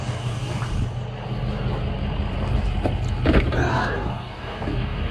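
An engine idling steadily with a low, even hum, with a sharp knock a little before the middle and a brief clatter just after it.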